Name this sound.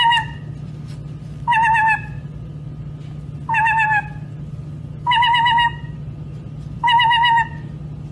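parrot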